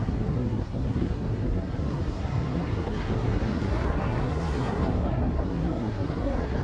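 Strong sea wind buffeting the microphone over the steady wash of surf.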